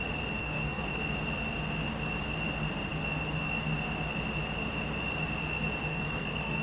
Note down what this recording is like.
General atmosphere, centered around a drone of a single gasbox, recorded with ZOOM H5 amidst industrial building block.